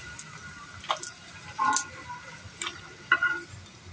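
A ladle clicking and tapping against a wok, several light, irregular knocks and clinks, as fried dry red chillies and garlic are scooped out of the hot oil.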